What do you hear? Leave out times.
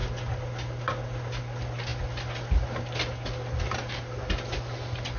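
Spatula stirring and scraping a thick buttery mixture in a metal saucepan, with scattered light knocks against the pan over a steady low hum.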